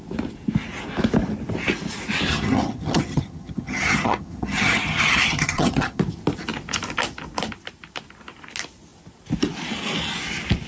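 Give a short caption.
Hands handling a hard plastic toy doctor's bag case, tapping, rubbing and scraping its shell as it is turned over, with scattered sharp clicks and knocks.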